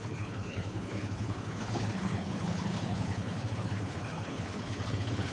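Motorcycle engine running at low revs amid road traffic: a steady low hum under general street noise.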